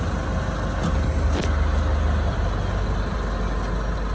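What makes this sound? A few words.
truck engine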